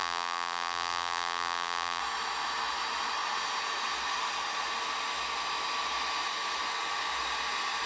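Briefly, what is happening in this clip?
Heat gun on its high setting running steadily: a loud, even rush of hot air with a steady whine.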